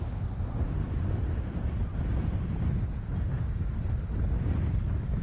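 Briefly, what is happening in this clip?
Wind buffeting the microphone, a steady loud low rumble.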